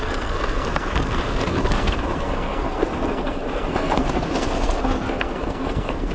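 2022 Polygon Syncline C2 carbon hardtail mountain bike rolling fast downhill over a dirt and gravel trail: a steady rush of tyre noise and wind on the microphone, with scattered clicks and rattles from the bumps.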